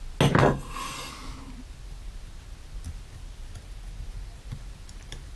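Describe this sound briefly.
A thin metal pick scraping and clicking inside a small two-stroke generator carburettor, digging at the hardened old-fuel deposits that clog it around the main jet.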